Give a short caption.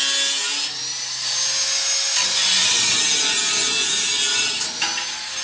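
Electric angle grinder cutting through steel pipe, a loud steady whine with a gritty cutting noise.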